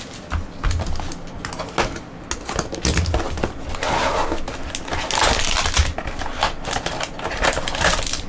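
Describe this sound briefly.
Hands opening a cardboard Panini Prime hockey box and tearing open its foil card pack: a run of irregular crinkling, rustling and small clicks.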